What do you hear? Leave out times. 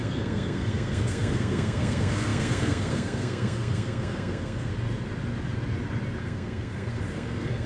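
Aluminum coal cars of a BNSF freight train rolling past: a steady low rumble of steel wheels on rail with clicks as wheels cross rail joints.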